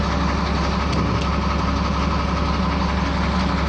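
Steady low mechanical hum with a constant drone at a gas station fuel pump, unchanging throughout.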